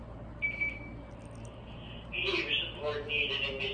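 Water trickling from a plastic jug onto seedling soil. A brief high beep sounds about half a second in, and a voice talks from about two seconds in.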